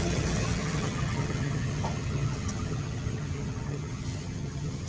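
Steady low rumble of a motor vehicle, slowly fading as it moves away.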